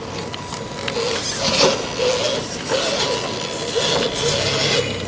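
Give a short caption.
Scale RC rock crawler's electric motor whining at crawling speed.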